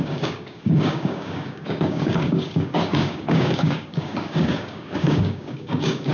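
Scissors cutting and scraping along the packing tape on a cardboard box, in an uneven run of crackling scrapes and knocks against the cardboard.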